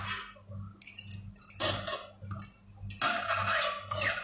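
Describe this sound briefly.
Metal wire being bent and handled with pliers: scattered light clicks and scrapes of metal on metal.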